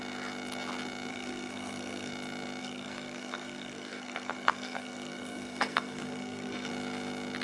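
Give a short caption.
Large plastic toy building blocks clicking and knocking as they are pressed together and set on the table, in scattered short clicks, over a steady electrical hum.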